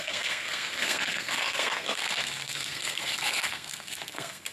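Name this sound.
stretch film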